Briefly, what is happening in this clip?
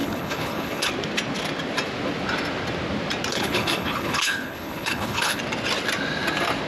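Small flat-pack metal camping wood stove being assembled by hand: its thin panels and grate clink, tap and scrape as they are slotted together, in a run of irregular sharp clicks, some in quick clusters.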